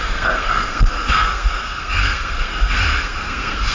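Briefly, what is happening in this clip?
Waves breaking and surging over rocks, heard through a GoPro's waterproof housing as a loud, churning rush of whitewater with a deep rumble.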